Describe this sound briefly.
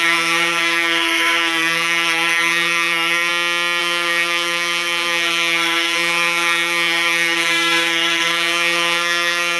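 PAW 1.49cc two-stroke model diesel engine running steadily on an 8x4 propeller, a continuous buzz.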